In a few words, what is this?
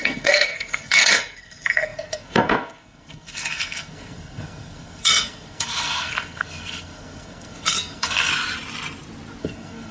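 coffee grinder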